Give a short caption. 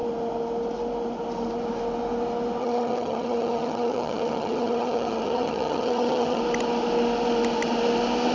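Claas Jaguar forage harvester chopping maize for silage beside a tractor and trailer: a steady, loud drone of engine and chopper.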